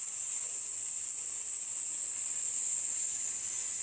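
A woman's long, steady 'sss' hiss as she lets her breath out slowly and evenly through her teeth. This is a singers' breath-support exercise: air drawn in through the nose into the belly, then released on the letter S.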